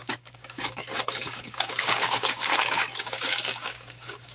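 Brown paper bag crinkling and rustling as hands open it and rummage inside, in uneven bouts that die away near the end.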